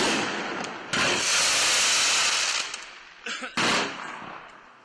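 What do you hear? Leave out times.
A 32-shot consumer fireworks cake (Winda 'The Most Wanted', P5468) firing its shots: sharp bangs in quick groups of several at a time, each fading off.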